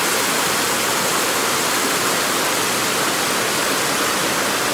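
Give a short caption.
Creek water rushing steadily over rocks, a constant even rush with no breaks.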